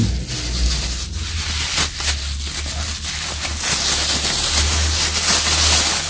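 Thin plastic bags crinkling and rustling as they are handled and pulled out close to the microphone, in irregular crackles that grow busier about three and a half seconds in.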